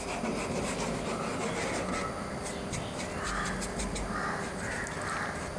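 Paintbrush loaded with coloured drawing ink dabbing and rubbing across paper in short strokes, faint and scratchy.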